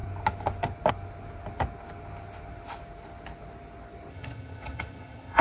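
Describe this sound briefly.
Lego plastic bricks being handled and pressed together.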